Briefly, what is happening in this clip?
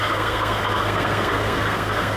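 Kingston Flyer steam train running by and fading into the distance, leaving a faint steady rumble with a low hum.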